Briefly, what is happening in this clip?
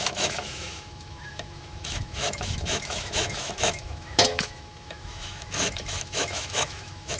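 Kershaw Taskmaster folding saw cutting through a green poplar branch in quick back-and-forth strokes.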